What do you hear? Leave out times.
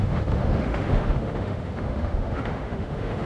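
Wind buffeting the microphone, with waves breaking on the beach.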